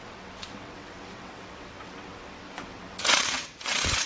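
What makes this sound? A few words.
ratchet wrench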